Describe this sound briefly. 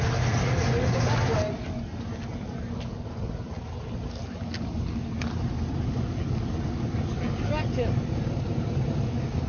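Drag race car engine running loud and revving.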